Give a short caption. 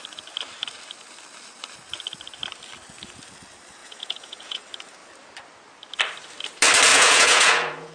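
Crackling ball firecracker going off inside a well.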